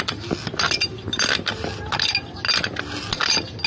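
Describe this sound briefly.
Ratcheting hand pipe threader cutting a thread onto a 3/4-inch PVC pipe.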